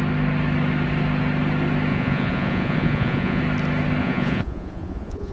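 Microwave oven running: a steady hum that cuts off suddenly about four and a half seconds in, as the oven is stopped partway through its cycle.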